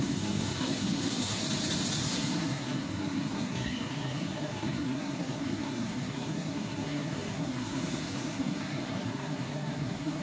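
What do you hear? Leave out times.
Continuous frying machine running on test: a steady machine hum from its motors, with a low drone and a few steady tones.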